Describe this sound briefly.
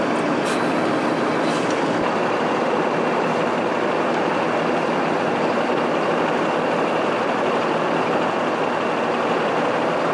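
Steady machine noise of a tractor running a hydraulic high-dump forage wagon as it tips chopped corn silage into a truck.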